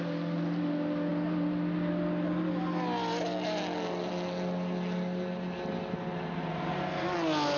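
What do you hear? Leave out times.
GT300 and GT86 one-make race cars passing at speed one after another. Their engine and exhaust notes swell and fall in pitch as each car goes by, about half a dozen times, with the next car's engine always audible.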